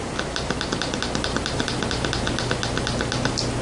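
A quick, even run of small clicks, about eight a second, from handling the controls of a Garmin GPSMap 66st handheld GPS.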